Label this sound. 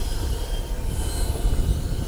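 ducted fan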